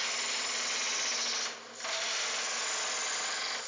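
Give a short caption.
Small bench belt sander running, its electric motor humming steadily, with long loud stretches of gritty sanding noise as a plywood box is pressed against the belt.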